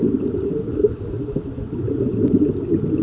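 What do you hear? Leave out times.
Scuba diver breathing through a regulator underwater: a short hiss on each inhale.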